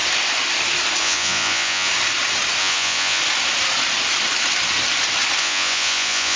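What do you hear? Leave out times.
Several Lionel toy trains running on three-rail track: a steady, even clatter and whir of wheels on the rails and the locomotives' motors.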